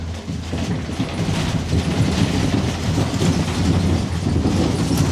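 Earthquake simulator running its replay of the 2011 Tohoku earthquake: a loud, continuous low rumbling with rattling as the mock room shakes.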